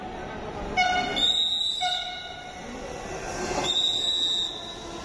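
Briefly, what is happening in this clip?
Dhaka Metro Rail train at a station platform.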